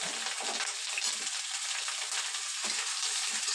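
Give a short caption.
Raw jackfruit pieces frying in hot oil in a kadhai, sizzling loudly with the clicks and scrapes of a metal spatula stirring them.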